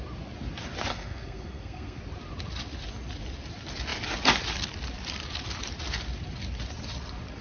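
Hand scratching and rustling in dry leaf litter and soil while digging at the ground, with a few short sharp crackles, the loudest about halfway through, over a low steady background rumble.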